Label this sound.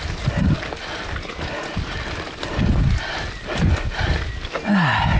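breathing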